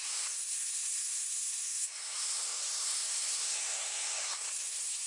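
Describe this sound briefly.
Scattered knocks and clanks of steel rod being handled and clamped in a bench vise.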